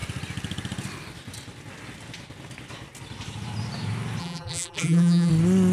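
A motorcycle engine running with a fast low pulsing beat. It fades about half a second in and builds again around three and a half seconds in. Near the end a loud held tone, stepping slightly up in pitch, lasts about a second and a half and stops suddenly.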